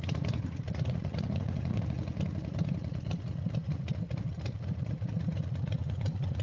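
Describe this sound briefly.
2017 Ural cT sidecar motorcycle's air-cooled boxer twin running with a fast, even pulsing.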